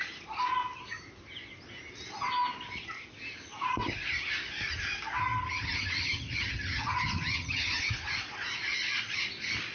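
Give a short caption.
Birds singing in the garden.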